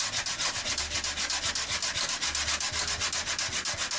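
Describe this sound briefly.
Hand saw cutting across a wooden board with steady back-and-forth strokes.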